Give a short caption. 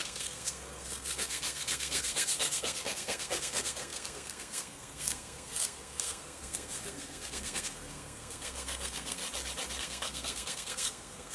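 Hand nail file rasping back and forth across a fingernail, shaping the tip into an almond. The strokes come in quick runs with short pauses between them.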